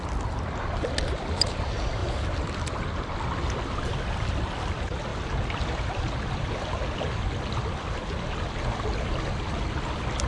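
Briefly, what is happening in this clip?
Shallow stream water running steadily, with a faint click or two.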